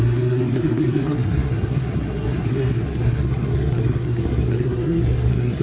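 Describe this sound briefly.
Detroit Diesel Series 50 engine and Voith DIWA 863.3 transmission of a 1995 New Flyer D40LF bus, heard from inside the cabin under way.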